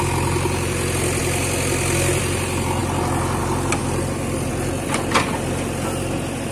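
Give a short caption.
Diesel engine of a JCB 3DX backhoe loader running steadily while it works.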